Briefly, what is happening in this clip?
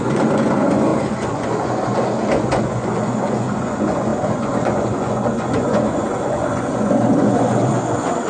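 Hornby Railroad GWR Holden 101 class OO-gauge 0-4-0 model locomotive running on track: its small electric motor and gears whirring, with a few clicks from the wheels on the rails.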